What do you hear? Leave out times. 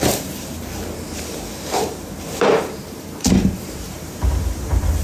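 Scattered short knocks and brief rustles of handling, about half a dozen.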